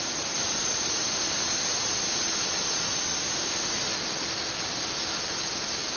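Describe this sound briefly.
Handheld concrete-cutting saw cutting a concrete floor, its blade shroud drawing dust through a hose into a running bucket dust vacuum: a steady, loud, high rushing noise with a faint low hum, unbroken throughout.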